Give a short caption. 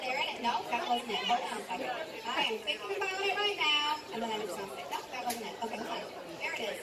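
Indistinct voices, several people talking at once.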